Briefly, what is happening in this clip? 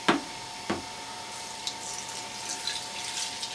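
Yeast starter poured from a glass flask into a fermenting bucket of chopped rhubarb.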